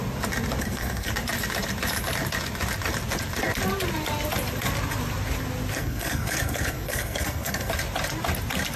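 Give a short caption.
A fork's tines rapidly and repeatedly pricking the skin of boiled pork belly on a steel tray, a quick run of sharp clicks and taps, so that the rind will puff and crisp when fried.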